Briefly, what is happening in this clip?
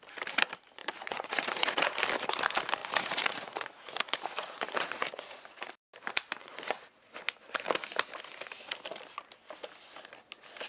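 Paper and cardboard packaging rustling and crinkling as a parcel is opened by hand, with some tearing. The handling comes in spells.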